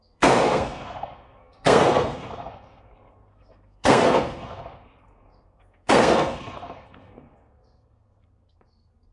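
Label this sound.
rifle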